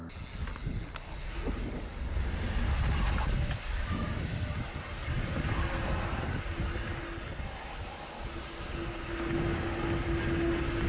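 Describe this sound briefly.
Mountain bike rolling fast down a steep dirt trail: tyre rumble and the rattle of bike and gear over rough ground, with a steady tone coming and going.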